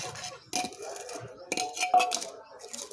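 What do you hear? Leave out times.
Metal dishes and bowls clinking and scraping against each other as they are scrubbed and handled, repeated clinks with short metallic rings.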